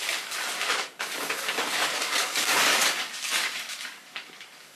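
Thin plastic garment bag crinkling and rustling in irregular swells as a jumper is pulled out of it, fading away after about three and a half seconds.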